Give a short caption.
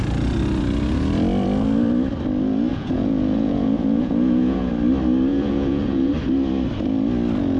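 KTM EXC 300 TBI's single-cylinder two-stroke engine being ridden hard off-road, its pitch rising and falling constantly as the throttle is worked.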